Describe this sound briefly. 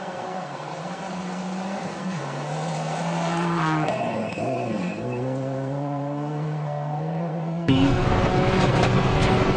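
Subaru Impreza rally car's turbocharged flat-four engine approaching at speed, its pitch climbing and dropping back several times as it shifts up through the gears.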